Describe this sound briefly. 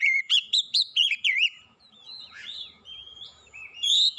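Oriental magpie-robin (kacer) singing.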